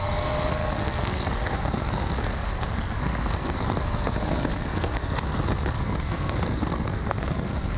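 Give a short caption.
Twin-turbo 427 V8 in an LS-swapped 1961 Buick Skylark at full throttle, its note rising through the gears on a standing half-mile pass, heard from outside on the hood with heavy wind noise.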